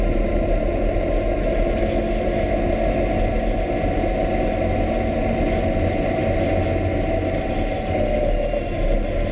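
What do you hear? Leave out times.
ATV engine running on a gravel road.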